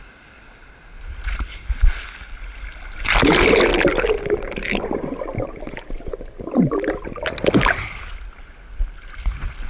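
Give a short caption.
Sea water sloshing and splashing against a waterproof action camera at the surface in shallow surf.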